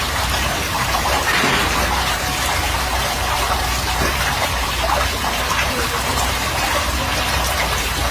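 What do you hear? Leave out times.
Hot-spring bath water trickling and lapping steadily around soaking capybaras.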